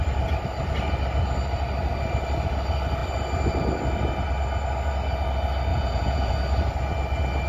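EMD GT46AC diesel-electric locomotive rolling slowly up. Its diesel engine runs with a steady low rumble and a steady high-pitched whine over it.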